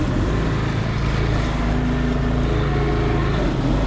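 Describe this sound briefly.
Walk-behind brush mower's small engine running steadily under load as the deck chops through thick weeds and brush.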